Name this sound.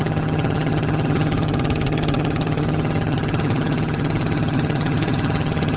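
boat engine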